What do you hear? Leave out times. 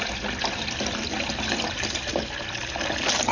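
Hot rinse water running steadily from a jockey box faucet into a pitcher, pushing the PBW cleaner out of the coil.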